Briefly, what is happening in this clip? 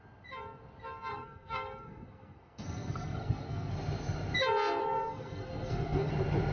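Diesel locomotive horns, among them Pacific National 81 class 8148's, sounding a string of long and short blasts. Between the blasts comes the loud rumble and wheel noise of passing locomotives and wagons, which starts and stops abruptly from clip to clip.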